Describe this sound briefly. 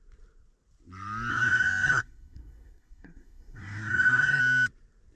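Mallard duck call blown by a hunter.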